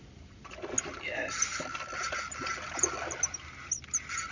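Spinning reel being cranked to retrieve a lure: a steady gear whine with small clicks, starting about half a second in and dropping out briefly near the end.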